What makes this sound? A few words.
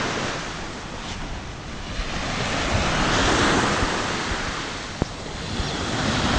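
ocean waves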